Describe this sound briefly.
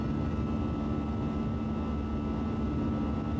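In-cabin noise of an Airbus A320-214 in flight, its CFM56-5B engines running steadily: a constant rush of air with a low, steady hum and a fainter higher tone over it.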